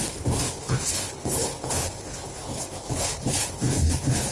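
Hands rolling a sheet of cinnamon-spread dough into a log on a work surface: soft, irregular thumps and brushing rubs a few times a second, the firmest press about four seconds in.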